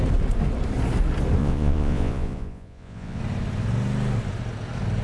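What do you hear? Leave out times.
Four-wheel-drive engine driving over an off-road track, heavily buffeted by wind noise on the microphone. After a cut, an engine labours up a hill, its pitch rising and falling several times as the throttle is worked.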